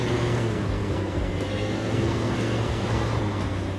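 Engine of a TANA tracked shredder running steadily and loudly, a constant low drone with no change in speed.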